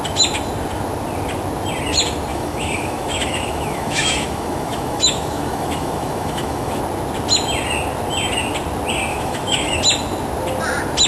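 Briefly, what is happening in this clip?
Songbirds chirping in a morning chorus.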